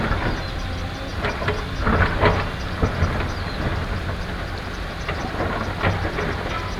虷仔崙橋, Jinlun, Taimali Township - On the river bank
On the river bank, Stream sound, Bird call, Factory construction sound behind
Binaural recordings, Sony PCM D100+ Soundman OKM II
Taitung County, Taiwan, 1 April 2018, ~16:00